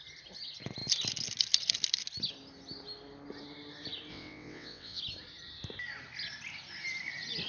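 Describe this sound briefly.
Outdoor ambience of songbirds chirping, over intermittent low rumbling thumps on the microphone.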